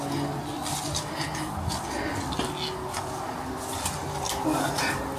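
A garden fork working into soil and roots, faint: a scatter of small scrapes, ticks and cracks.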